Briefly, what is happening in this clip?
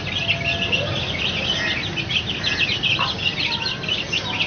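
A brood of desi chicks peeping without pause, many high, quick peeps overlapping, with a few lower clucks from the hen now and then.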